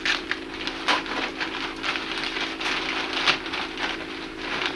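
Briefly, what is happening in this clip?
Tissue paper and gift wrap rustling and crinkling as presents are unwrapped: a dense, irregular run of small crackles.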